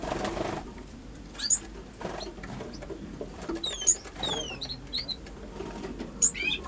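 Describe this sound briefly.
Small aviary finches calling: scattered short, high chirps and quick sliding whistles.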